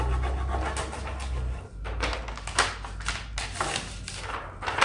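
Plastic transfer applicator tool rubbed over a decor transfer on a deeply textured wood sign in short, uneven scraping strokes, pressing the transfer down; a low hum fills the first two seconds.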